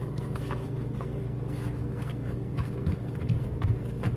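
Beeswax wrap being folded by hand on a countertop: faint crinkling of the stiff waxed cloth, then from about three seconds in a few soft thumps as a hand presses it flat against the counter, over a steady low hum.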